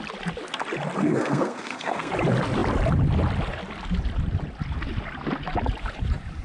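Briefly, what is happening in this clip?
Kayak paddle strokes dipping into calm water and splashing, with water swishing past the hull.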